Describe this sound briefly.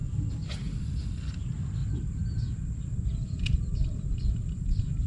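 Wind rumbling on the microphone outdoors, with scattered short bird chirps over it.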